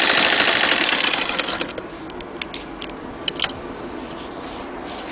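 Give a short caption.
Frister & Rossmann sewing machine turned by its hand crank.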